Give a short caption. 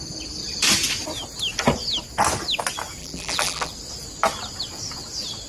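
A steady, high insect chorus with scattered knocks and footsteps.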